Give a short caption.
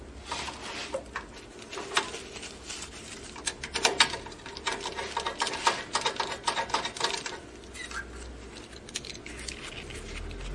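Paper towel rustling and scraping against a printer's fuser roller and thermistors, with scattered small clicks and taps.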